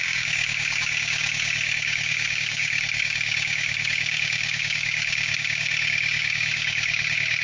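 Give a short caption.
Toyota 3L 2.8-litre four-cylinder diesel running on a freshly rebuilt injection pump.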